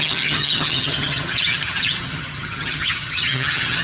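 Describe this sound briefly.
A colony of budgerigars chattering, a steady stream of quick high chirps from many birds at once.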